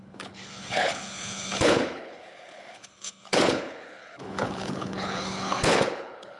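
Paslode cordless gas framing nailer driving nails into a wooden stud: its fan whirs up, then it fires with a sharp shot, three times, about one and a half, three and a half and five and a half seconds in.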